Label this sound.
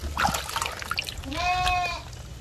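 goat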